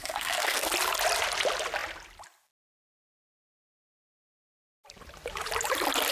Slow Quiet Water Ripples (remix of 338345)
Quiet, slow, gentle ripples of water reminiscent of a very quiet pond or lake. Noise-free.